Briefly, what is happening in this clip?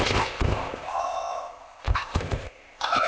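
Dirt jump bike's tyres and frame landing on plywood ramps: a series of heavy thuds and knocks, each dying away in an echo.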